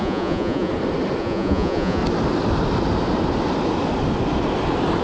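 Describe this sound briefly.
Wind buffeting the microphone over waves breaking on the shore: a steady rushing noise with no distinct events.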